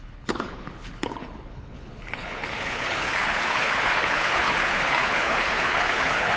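Two tennis ball strikes on racket strings, under a second apart, then the stadium crowd breaks into sustained applause as the point is won.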